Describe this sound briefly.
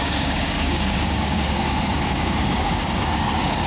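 Diesel engine of a Mitsubishi Canter dump truck, loaded with red bricks, running steadily as it pulls up the climb and passes close by, with a strong low hum.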